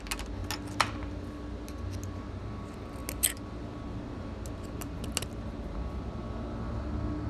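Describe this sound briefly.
Light metallic clicks and clinks of small hand tools, a tap in a tap wrench and a pointed pick, knocking against a steel shaft held in a vise.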